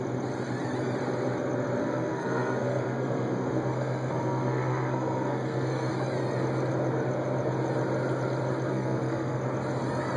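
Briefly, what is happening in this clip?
A steady low mechanical hum over a constant wash of background noise.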